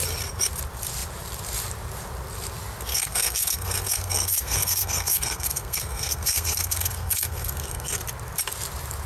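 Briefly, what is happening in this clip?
Ka-Bar USN Mark 1 knife blade shaving down a wooden stick to carve a feather stick.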